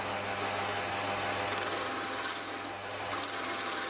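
A homemade roughing gouge, ground from a hardened steel rod, cutting a wood spindle spinning on a metal lathe: a steady, loud scraping hiss of wood being cut, over the low hum of the lathe motor. The freshly reground gouge is cutting well and removing a lot of material.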